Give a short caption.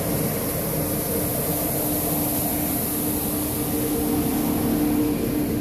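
Johnston mechanical street sweeper at work.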